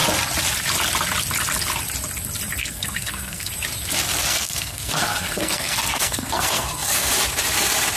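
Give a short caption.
Gloved hands squeezing and tossing strips of sliced watermelon rind in a stainless steel bowl, making irregular wet squelching and crinkling sounds.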